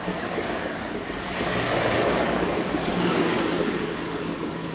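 Amtrak Pacific Surfliner bilevel passenger cars passing close by at speed: a steady rush of wheel and rail noise under a low hum, easing off near the end as the last car goes by.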